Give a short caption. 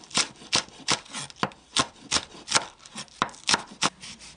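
Chef's knife chopping green onion, tomato and sausage on a wooden cutting board.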